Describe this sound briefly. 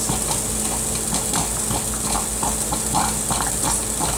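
Silex glass stovetop coffee percolator perking.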